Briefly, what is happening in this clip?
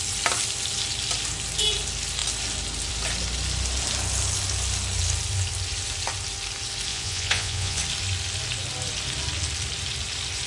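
Whole shrimp sizzling steadily in hot oil in a pan, with a metal spatula scraping and clicking against the pan as they are turned.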